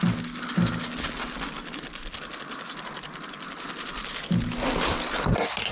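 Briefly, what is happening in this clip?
Crinkling and rustling of plastic being handled, with scattered light clicks.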